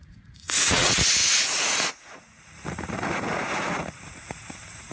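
Model rocket motor igniting and launching: a loud rushing hiss starts about a second in and lasts about a second and a half, then a quieter hiss follows for about a second, with scattered crackles after it.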